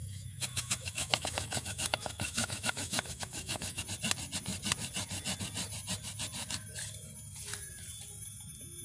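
Small hand pruning saw cutting through a thick Ficus retusa root in quick back-and-forth strokes, a faint rasping that stops about six and a half seconds in.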